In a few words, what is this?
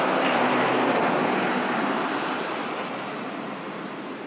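ambient noise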